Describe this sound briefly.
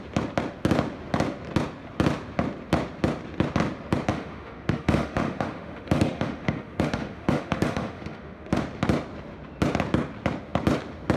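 Fireworks display going off: a sudden start.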